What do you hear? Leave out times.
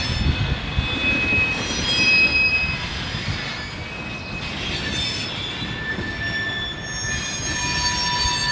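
A freight train's covered hopper cars roll past. Their steel wheels squeal against the rails in thin high tones that come and go, over a low rumble of the cars.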